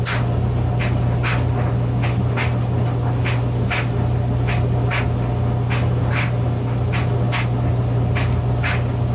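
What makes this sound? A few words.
ticking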